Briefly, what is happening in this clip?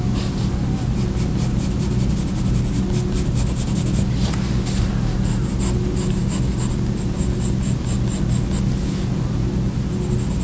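Faber-Castell Polychromos coloured pencil scratching on sketchbook paper in runs of quick, short shading strokes, with brief pauses between runs. A steady low hum lies underneath.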